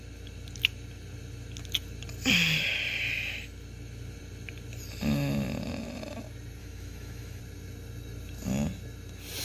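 A person makes three short, low vocal sounds that fall in pitch, about three seconds apart, over a steady low hum, with a few faint clicks early on.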